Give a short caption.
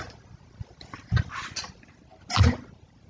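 A person drinking from a plastic water bottle held to the mouth.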